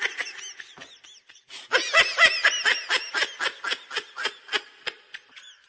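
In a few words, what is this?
laughter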